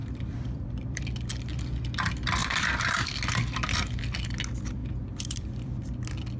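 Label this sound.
keys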